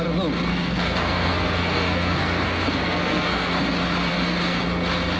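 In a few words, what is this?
background din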